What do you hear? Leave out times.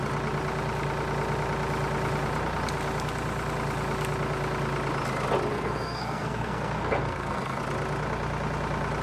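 Ford 555 backhoe's engine running steadily while the bucket and thumb work brush.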